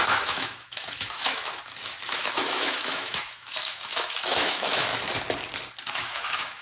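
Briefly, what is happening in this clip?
Plastic packaging crinkling as a sealed package of diamond-painting drills is opened and the small plastic drill bags inside are handled, with a few brief pauses.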